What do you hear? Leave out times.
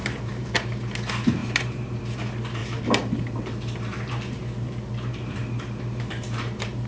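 Fox squirrel clambering and feeding on a hanging wire-cage seed-cake feeder: irregular clicks, scratches and rattles of claws and wire, with gnawing at the seed cake.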